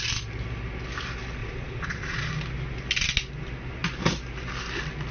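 Plastic courier bag (poly mailer) crinkling and rustling as it is handled and opened, in short sharp crackles; the loudest come about a third of half a second in and about two and a half seconds in.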